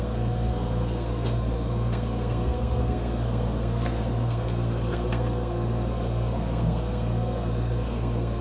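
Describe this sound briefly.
Steady electrical hum with a fan-like whir, with a few faint clicks and taps as model buildings and locomotives are handled on the track.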